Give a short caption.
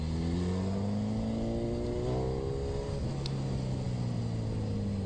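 Suzuki Hayabusa's inline-four engine accelerating hard.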